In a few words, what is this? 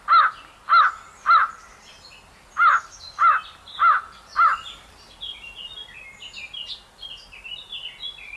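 crow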